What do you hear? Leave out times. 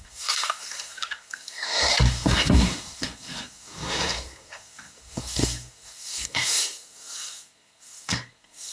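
Clicks, knocks and rubbing as plastic housing parts of a Partner 410 chainsaw are handled and worked with a screwdriver.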